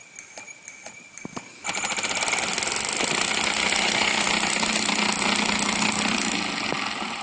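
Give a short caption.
Homemade solenoid engine running: its plunger snapping in and out very rapidly, making a fast mechanical clatter of clicks as the flywheel spins. The speed and loudness change abruptly several times.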